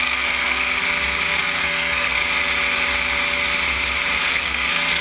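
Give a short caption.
Cosmos weight-shift microlight trike's engine and propeller at takeoff power.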